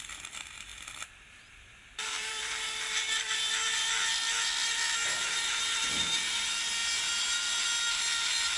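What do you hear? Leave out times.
Stick arc welding on a Komatsu D85SS bulldozer track frame.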